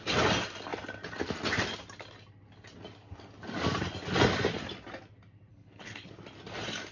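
Loose plastic Lego bricks and small toy pieces clattering and clinking as they are rummaged through and moved into a storage box, in several bursts.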